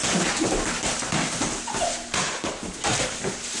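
A rubber soccer ball being kicked and bouncing on a hard tiled floor: a string of sharp knocks, the loudest a little past halfway, with brief voice sounds in between.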